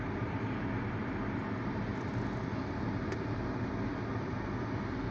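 A 1997 Cadillac DeVille d'Elegance idling, heard inside its cabin as a steady low hum with an even hiss over it.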